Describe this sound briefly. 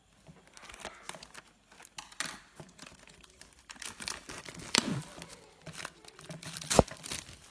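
Clear plastic wrapping being torn and crumpled off a new vacuum flask: irregular crinkling and crackling with a few sharp clicks.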